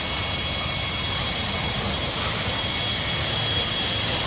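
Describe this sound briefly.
Freight train gondola cars rolling past in a reverse shove move: a steady rumble of steel wheels on rail.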